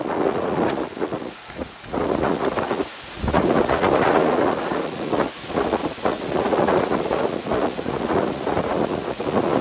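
Wind buffeting the microphone in uneven gusts, with a brief lull about two and a half seconds in followed by a stronger gust.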